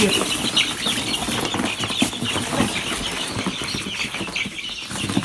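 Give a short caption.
A flock of young chickens cheeping rapidly, many short falling chirps overlapping, with wings flapping as the birds are tipped out of a cardboard box into their run.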